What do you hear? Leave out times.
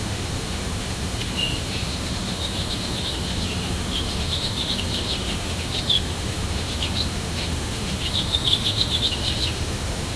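Tree swallows twittering.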